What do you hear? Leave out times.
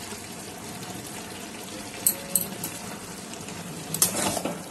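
Metal spatula scraping and clinking irregularly against a metal pan while stirring a sizzling fish curry.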